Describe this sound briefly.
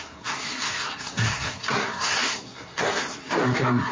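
Metallic clattering and clanking.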